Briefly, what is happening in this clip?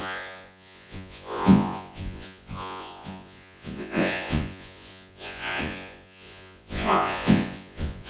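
Repeated thuds of hands and feet landing on a hardwood floor during burpees without a push-up, with hard breathing between the landings.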